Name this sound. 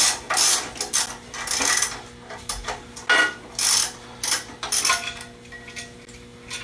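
ratchet wrench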